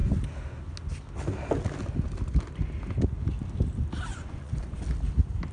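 Wind buffeting the microphone as a fluctuating low rumble, with scattered light clicks and rustles from handling.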